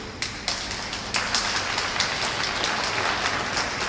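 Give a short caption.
Thin applause from a small audience.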